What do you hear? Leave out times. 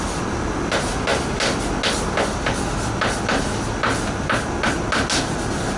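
Chalk tapping and scratching on a blackboard while words are written.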